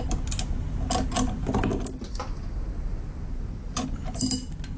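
Socket ratchet clicking in short runs, with clinks of steel tools on the bolt, as a motor-mount through-bolt is snugged a little tighter.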